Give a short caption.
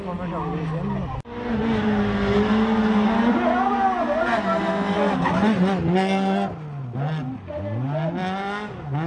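Ford Fiesta rally car engines revving hard.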